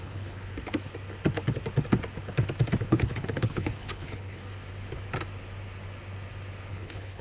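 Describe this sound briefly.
Typing on a computer keyboard.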